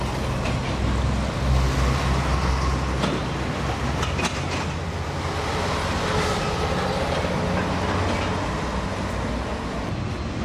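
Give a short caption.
Busy city street traffic led by heavy diesel lorries running and pulling away.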